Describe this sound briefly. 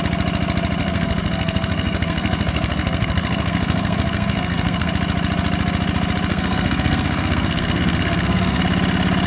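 Two-wheel hand tractor's engine running steadily as the tractor churns through a flooded rice paddy on steel mud wheels.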